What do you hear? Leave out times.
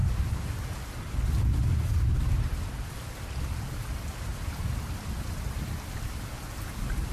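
Steady heavy rain hissing.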